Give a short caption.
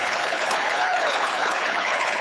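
Large theatre audience applauding and cheering after a punchline, the applause slowly dying down.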